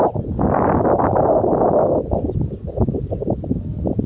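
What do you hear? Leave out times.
Wind buffeting the microphone of a camera filming from a moving car, with road rumble underneath.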